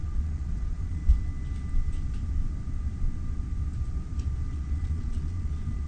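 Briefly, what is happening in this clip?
Steady low rumble of a ship's cabin, with a thin steady whine over it: the background noise of the ship's machinery and ventilation.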